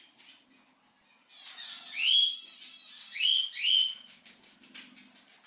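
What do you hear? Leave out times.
Cockatiel chick begging calls, played from a recording to coax a chick that refuses food.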